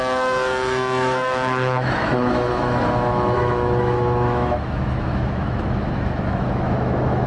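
Scania R500 V8 truck's multi-note air horns sounding a chord: one blast, a brief break about two seconds in, then a second blast that stops about five seconds in. The truck's V8 engine runs steadily underneath and continues after the horns stop.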